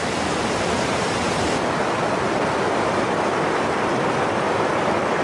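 River rapids: whitewater rushing steadily over rocks, a constant even roar with no distinct splashes standing out.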